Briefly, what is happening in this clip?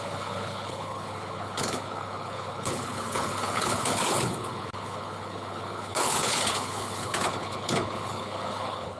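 Metal baking trays slid onto the wire racks of an open oven, knocking and scraping several times.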